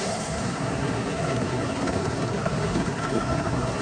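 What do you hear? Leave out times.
Cabin noise of a twin-turbine Super Puma helicopter in flight: a steady engine and rotor noise with a thin, constant whine over a broad hiss.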